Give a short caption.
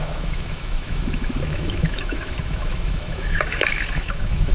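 Underwater sound in shallow seawater: a steady low, muffled rumble with scattered sharp clicks and a few bursts of bubbling.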